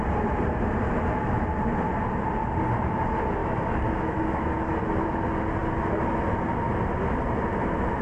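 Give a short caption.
Sapporo Municipal Subway 9000-series train running between stations, heard on board: a steady heavy rolling rumble under the Hitachi IGBT inverter and traction-motor whine.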